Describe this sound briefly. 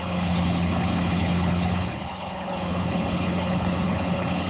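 Bobcat 435 mini excavator's diesel engine running, its note changing under load as the machine is operated.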